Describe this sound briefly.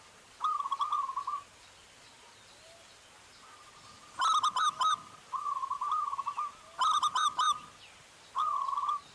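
Zebra doves (perkutut) cooing.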